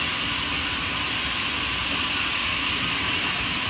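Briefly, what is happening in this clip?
A machine running steadily, giving an even, unchanging rushing noise.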